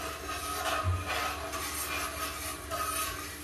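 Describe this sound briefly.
Metal spoon stirring and scraping the bottom of a stainless steel frying pan of sugar syrup, in repeated short strokes, over a faint steady hum.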